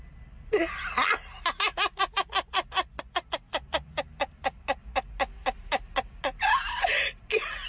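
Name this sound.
laughter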